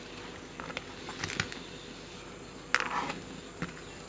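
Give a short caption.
Mother cat purring faintly while her newborn kittens nurse, with a few soft clicks and knocks scattered through it.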